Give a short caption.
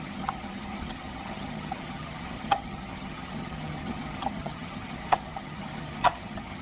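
Sharp plastic-and-metal clicks of a moulded case circuit breaker's operating mechanism being pressed and reset by hand, about six clicks at irregular intervals, over a steady low hum.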